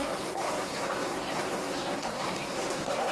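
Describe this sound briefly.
Steady light rain, with scattered crackles of the clear plastic raincoat as it is handled and drops strike it.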